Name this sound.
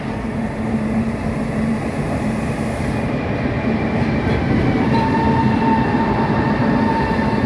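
train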